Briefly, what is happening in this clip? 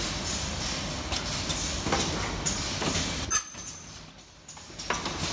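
Elastic-band ultrasonic welding and cutting machine running in cycles: a steady mechanical running noise.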